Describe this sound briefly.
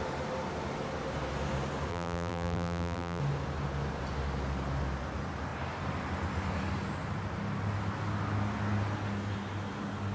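Road traffic on a multi-lane road: a steady rush of tyres and engines that swells as vehicles pass.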